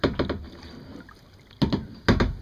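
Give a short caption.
Kayak paddle strokes: splashing and knocks in a few uneven bunches.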